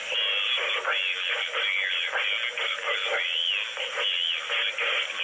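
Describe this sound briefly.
Uniden Bearcat scanner's speaker playing the intercepted signal from a Uniden DX4534 cordless phone in voice-scramble mode.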